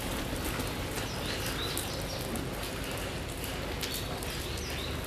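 Two cats eating wet food from a plastic tub, chewing and smacking in many small clicks, over a steady background hiss.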